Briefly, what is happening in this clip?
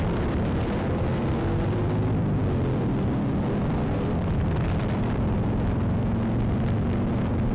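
Harley-Davidson V-twin motorcycle engine running at road speed, heard from the saddle with heavy wind noise on the microphone; its pitch rises and falls several times with the throttle.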